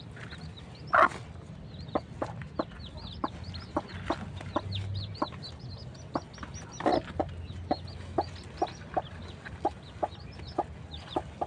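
Newly hatched chicks peeping constantly in high, short cheeps while the broody hen sitting on them gives short, regular low clucks, about two a second. There is a louder outburst about a second in and again about halfway through.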